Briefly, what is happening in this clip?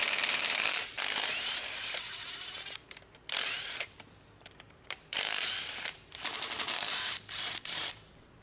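Cordless impact drivers, one a DeWalt, hammering intake manifold bolts loose in a series of short rattling bursts.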